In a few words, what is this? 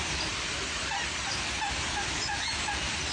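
birds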